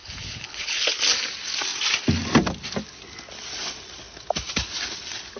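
Wooden beehive cover being lifted off and handled. There is a scraping rub, then a cluster of dull wooden knocks a little under halfway through, the loudest part. A few sharp clicks follow near the end.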